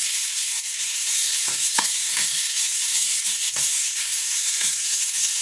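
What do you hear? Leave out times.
Sliced onions and bell peppers sizzling in a hot non-stick frying pan while being stirred with a spatula: a steady sizzling hiss with scattered soft knocks and scrapes of the spatula against the pan.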